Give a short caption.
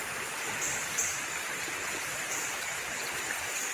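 A creek in flood after heavy rain, running high and fast.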